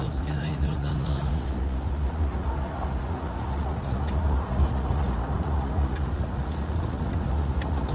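Car interior noise while driving on an unpaved gravel road: a steady low rumble of engine and tyres on loose stones, with a few faint knocks.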